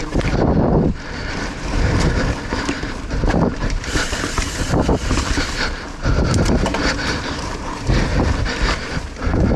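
Kona Honzo hardtail mountain bike ridden along a dirt singletrack: tyres rolling over the trail with irregular thumps and rattles as the bike hits bumps, and wind on the microphone.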